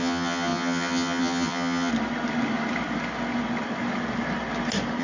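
HO scale model diesel switcher running along the track with a steady hum, then a single sharp click about four and a half seconds in as its coupler meets a boxcar's coupler.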